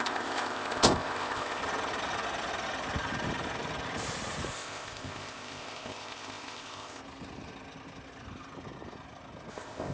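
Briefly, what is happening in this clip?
Scania P 400 truck's diesel engine idling steadily.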